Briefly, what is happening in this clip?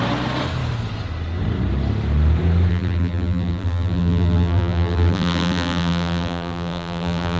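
Several vintage cars driving past one after another, their engines running and revving as they pull away, the engine pitch rising and falling several times.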